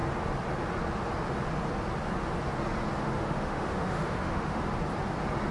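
Steady city street ambience: an even hiss and rumble of distant traffic, with no distinct calls or knocks standing out.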